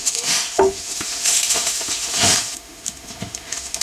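Dry bay leaves and their plastic packet rustling and crinkling as they are handled, loudest a little before the middle, with two sharp clicks in the first second.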